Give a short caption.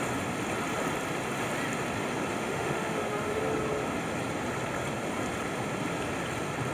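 A river in flood rushing steadily: an even, unbroken noise of fast, turbulent floodwater.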